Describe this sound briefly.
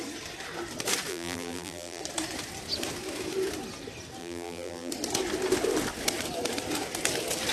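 A loft full of domestic pigeons cooing continuously in an overlapping chorus, with occasional brief wing flaps as birds fly about.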